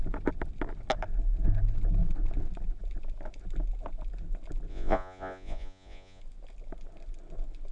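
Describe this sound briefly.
Water noise picked up through a GoPro's underwater housing mounted on a speargun.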